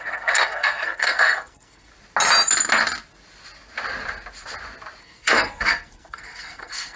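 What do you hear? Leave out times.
Allen key working the leg bolts out of a Tacx Flux trainer. Metal clinks and sharp knocks.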